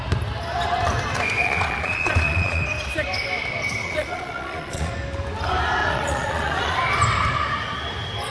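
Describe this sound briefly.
Volleyball being played in a large sports hall.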